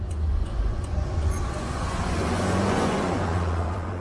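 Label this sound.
car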